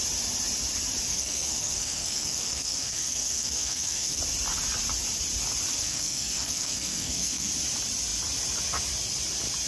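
Steady high-pitched chorus of insects, with a few faint short bird chirps in the middle.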